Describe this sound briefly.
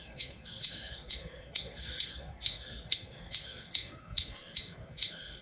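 A squirrel calling.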